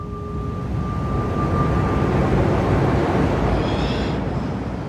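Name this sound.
ambient noise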